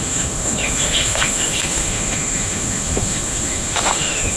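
A steady, high-pitched insect drone, like crickets or cicadas, with a few brief sharp clicks and faint bird chirps.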